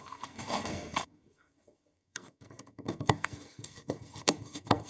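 Hand screwdriver turning the screws of a wall switch cover plate: a run of small clicks and scrapes from about halfway in. Before it, about a second of rustling from clothing and movement, then a moment of silence.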